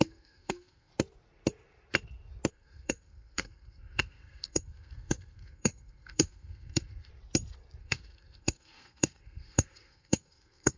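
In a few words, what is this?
rock hammer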